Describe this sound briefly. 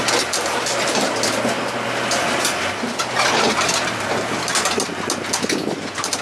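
A mini tourist road train moving off slowly, heard from its open carriage: a low engine hum under frequent clicks and rattles of the carriage. Birds call among them.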